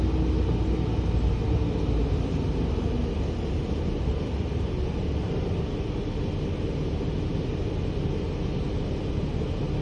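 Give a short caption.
Gillig Advantage city bus heard from inside the passenger cabin while under way: steady engine and road rumble with a drivetrain whine that glides up and down.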